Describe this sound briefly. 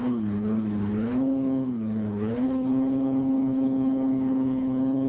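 Polaris Khaos 9R snowmobile's two-stroke engine under throttle.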